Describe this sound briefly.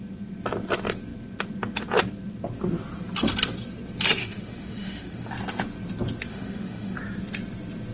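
Metal hand tools clinking and rattling as a socket and extension are picked out of a tool tray.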